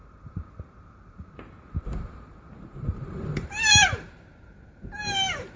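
Calico mother cat in labour meowing twice, each meow falling in pitch, the second softer, after a few faint knocks against the cardboard box.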